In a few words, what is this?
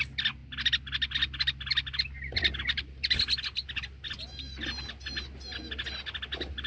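bulbul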